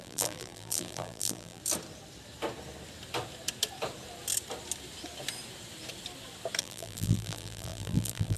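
Scattered metallic clicks and taps of a hand tool working the valve cover bolts and handling loose parts on an engine, with a few low knocks near the end.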